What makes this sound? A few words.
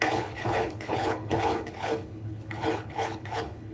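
stirring spoon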